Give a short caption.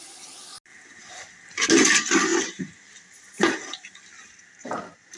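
Metal spoon scraping and knocking against the side of a steel cooking pot while stirring chicken masala.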